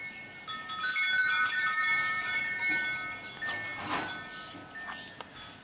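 Small metal chimes jingling and ringing, several clear tones sounding together, loudest about a second in and then fading, with a few fainter strikes later.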